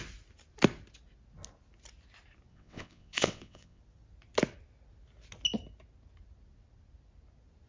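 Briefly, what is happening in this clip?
A capuchin monkey handling hardcover books: a string of sharp, irregularly spaced taps and slaps of covers and pages, about seven clear ones.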